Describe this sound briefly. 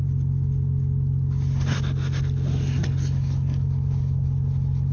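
Steady low drone of a ship's engine machinery, with scrapes and taps from hands working on the fittings of a whip antenna's base.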